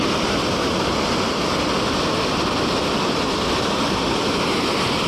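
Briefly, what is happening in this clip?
Steady rush of river water pouring over a low dam (weir) and churning in the white water below it.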